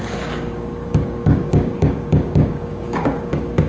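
Hand brushing, then fingers tapping on a 12-inch woofer's polypropylene cone: a quick series of light knocks, about three a second, starting about a second in.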